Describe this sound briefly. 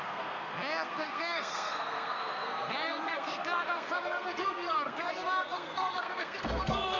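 Wrestling arena crowd shouting and chanting without a break, with repeated dull thuds of bodies and hands hitting the ring canvas.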